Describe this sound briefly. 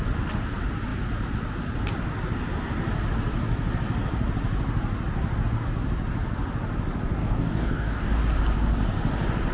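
Road traffic on a wide city street: a steady rumble of passing vehicles.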